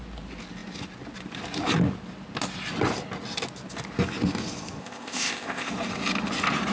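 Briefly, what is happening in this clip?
Pages of a book being handled and leafed through.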